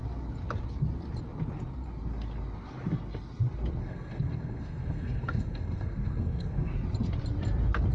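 Suzuki Grand Vitara driving along a dirt forest track, heard from inside the cabin: a steady low engine and road rumble with a few light knocks and rattles.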